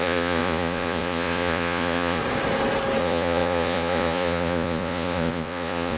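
Steady machinery drone with a constant whine, from a ship's deck crane running as it hoists a railcar. Wind buffets the microphone.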